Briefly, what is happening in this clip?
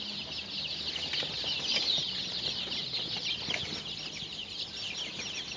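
A large flock of Cambodian native chicks peeping together, many short high chirps overlapping without a break.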